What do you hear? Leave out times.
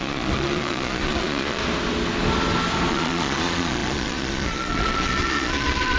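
Tram passing on a wet bridge, over steady wind and road rumble.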